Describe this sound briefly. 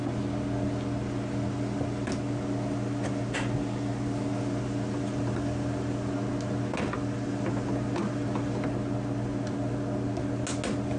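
Plastic trim clips clicking as a screwdriver pries them out of a car's front wheel-well liner and bumper edge.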